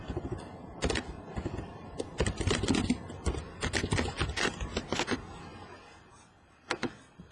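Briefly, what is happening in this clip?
Typing on a laptop keyboard.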